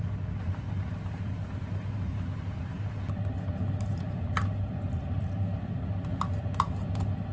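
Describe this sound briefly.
A steady low rumble with a hum.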